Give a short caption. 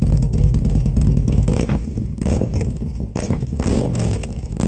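A 2020 Harley-Davidson Road Glide Special's Milwaukee-Eight V-twin is heard through its aftermarket Sharkroad exhaust, close to the pipes. It idles.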